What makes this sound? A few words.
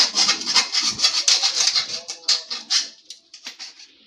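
drill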